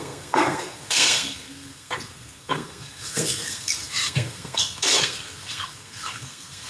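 Altar vessels and items being handled on the altar: an irregular series of light clinks and knocks, the loudest about a second in, each ringing on briefly in the stone church.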